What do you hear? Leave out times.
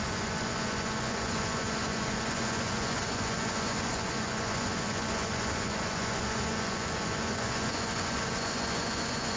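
The electric motor and propeller of the Tek-Sumo RC plane, running with a steady droning tone over a rushing hiss.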